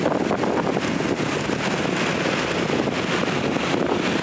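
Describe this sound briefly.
Street traffic of motorbikes, scooters and cars, heard from among the moving traffic as a steady engine and tyre noise mixed with wind rushing on the microphone.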